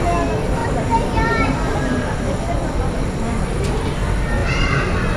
Köln, Schokoladenmuseum / chocolate museum, chocolate production for tourists, people waiting for sweets
(Sony PCM D50, Primo EM172)